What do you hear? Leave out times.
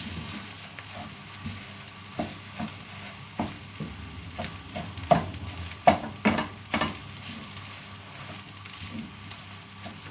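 Wooden spatula stirring food in a frying pan, with irregular knocks and scrapes against the pan, over a light sizzle of frying.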